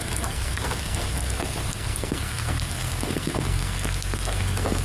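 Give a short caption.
Steady rain falling, with many separate drops heard as small clicks over an even hiss.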